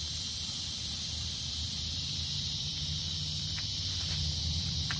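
Insects droning steadily in one high-pitched band over a low rumble, with a few short faint chirps near the end.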